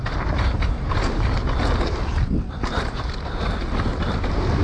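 Mountain bike ridden fast down a rough enduro race stage: a continuous rumble of tyres and wind, with frequent rattles and knocks from the bike over the ground.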